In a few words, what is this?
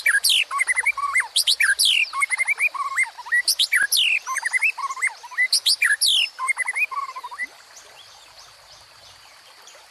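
songbird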